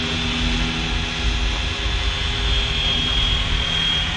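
Flywing FW450L V3 electric RC helicopter flying fast in GPS mode: the steady high whine of its brushless motor and spinning rotor, with a low uneven rumble underneath.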